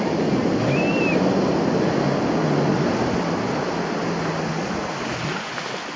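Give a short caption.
Surf washing in over the beach.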